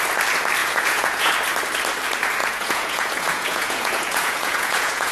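Applause from a small audience: a steady patter of hand clapping with individual claps standing out about three times a second.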